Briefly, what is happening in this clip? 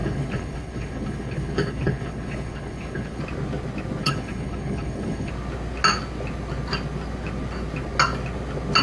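Scattered light clicks and taps of a fork against dishes and the cutting board as a slice of cheese is dredged in flour.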